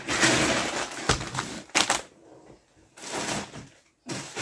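Rustling of a shopping bag and packaging as groceries are rummaged through and lifted out, in several bursts with a couple of sharp knocks in the first two seconds.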